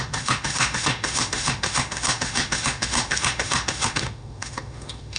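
Tarot deck shuffled by hand: a quick run of card clicks, about five a second, that stops about three-quarters of the way through.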